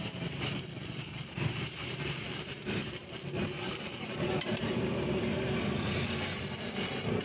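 Electric arc (stick) welding on a motorcycle's kick-start lever: the electrode arc crackles steadily.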